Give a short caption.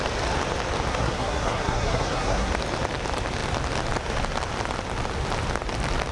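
Steady rain falling and pattering on surfaces, an even hiss with no breaks.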